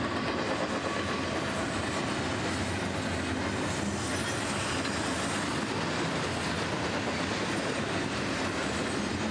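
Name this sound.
freight train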